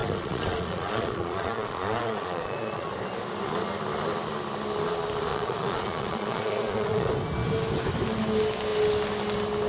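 Electric RC aerobatic plane (profile CAP, brushless outrunner motor turning a 14x6 propeller) flying overhead with long ribbon streamers fluttering behind it. About halfway through, as it climbs, a steady propeller tone comes in.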